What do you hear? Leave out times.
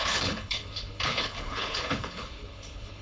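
Kitchen clatter.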